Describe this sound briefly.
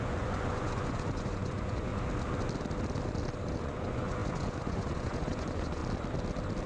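A 2017 Bullet 20XDC bass boat's 300XS outboard running at steady high speed, holding one even pitch, with the rush of the hull on the water.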